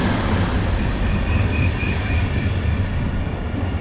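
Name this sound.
train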